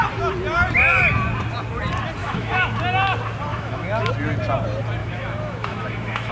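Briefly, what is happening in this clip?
Scattered shouting and chatter from players and spectators at an outdoor Australian rules football match, overlapping voices without clear words.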